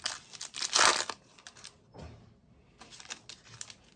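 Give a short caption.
Foil wrapper of a Match Attax trading-card pack being torn open.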